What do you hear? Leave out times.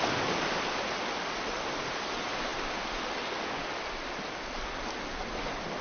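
Ocean surf washing onto a beach.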